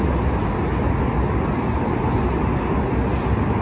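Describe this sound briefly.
Steady hum of highway traffic far below, an even wash of tyre and engine noise.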